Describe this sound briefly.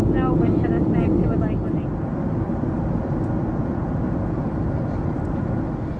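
Airliner cabin noise in flight: a loud, steady low rumble of the jet engines and airflow.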